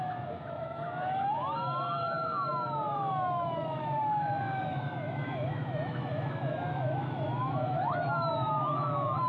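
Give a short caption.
Several police vehicle sirens sounding at once as a convoy passes.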